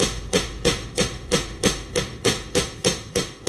Sound effects > Objects / House appliances
Pen tapping 2
pen tapping on a desk
tapping, pen, clicking, desk